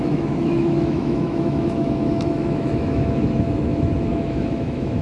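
C2C Class 720 electric multiple unit running, a steady low rumble with a faint steady hum over it.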